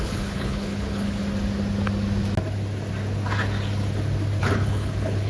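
A passenger ferry's engines running with a steady low drone as it comes alongside the pier; the engine note shifts about two seconds in.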